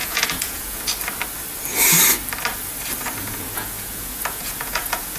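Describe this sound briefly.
A cat's paws and claws on the laminate top of a tilted IKEA Lack side table.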